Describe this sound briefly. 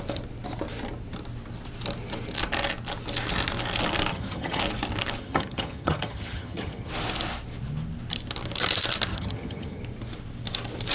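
Small plastic LEGO plates and bricks clicking, clacking and scraping against one another in scattered bursts of clicks and rustling as they are pushed into place.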